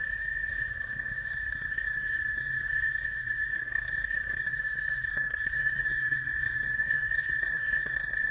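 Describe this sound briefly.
Frogs calling at a backyard pond.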